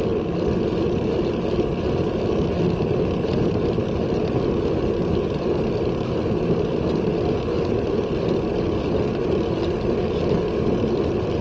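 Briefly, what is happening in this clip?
Steady wind rushing over a bicycle-mounted action camera's microphone, mixed with tyre noise on asphalt while riding.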